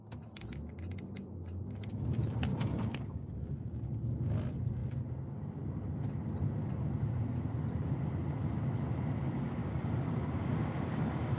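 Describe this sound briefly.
Road and engine noise inside a moving SUV's cabin.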